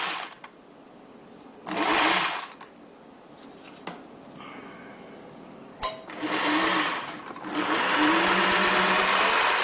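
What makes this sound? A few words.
sewing machine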